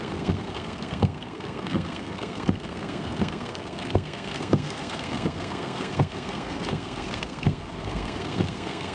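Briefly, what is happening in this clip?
Heavy thunderstorm rain drumming on a car's roof and windshield, heard from inside the cabin.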